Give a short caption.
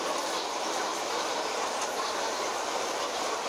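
Steady hubbub of a large seated crowd talking at once in an ice hockey arena, no single voice standing out.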